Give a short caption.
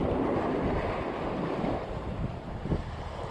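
Small waves washing and breaking over shoreline rocks.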